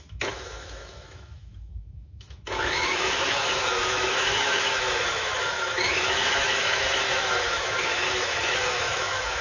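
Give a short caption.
A 20-year-old KitchenAid stand mixer's motor and gears running, under repair for a speed control fault.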